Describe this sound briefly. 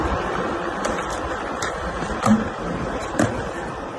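Skateboard wheels rolling on smooth concrete, with several sharp clacks of the board striking the ground and a ledge.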